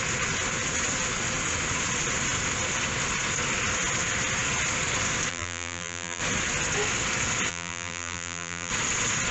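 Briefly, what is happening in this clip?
Meat and onions in a clay tagine sizzling steadily over the heat, with a few light metal clicks from a garlic press being squeezed.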